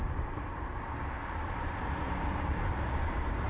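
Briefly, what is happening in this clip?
Motor vehicle driving through city streets: a steady, loud low engine and road rumble.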